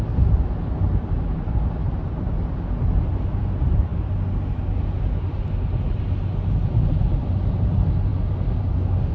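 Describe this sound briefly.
Steady low rumble of road, tyre and engine noise inside a car's cabin while driving on a highway.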